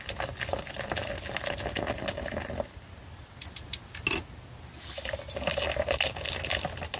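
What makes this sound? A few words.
water pouring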